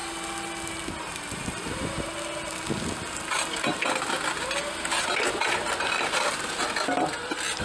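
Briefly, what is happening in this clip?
Yale forklift's engine running with a steady hum and a few rises and falls in pitch.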